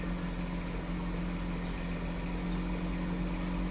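Bobcat E10 mini excavator's diesel engine running steadily at an even pitch.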